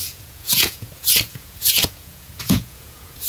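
Foil Magic: The Gathering cards slid one at a time across the stack as a booster pack is flipped through: six short papery swishes, roughly one every two-thirds of a second.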